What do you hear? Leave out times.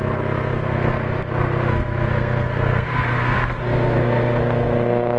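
Turbocharged 2004 Subaru Forester XT engine with a Blouch 18G-XT turbo, run through a 5-speed manual. It cruises steadily.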